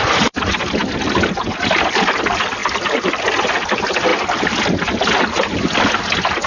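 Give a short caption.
Water washing along the hull of a small wooden sailing dinghy under way, with wind on the microphone.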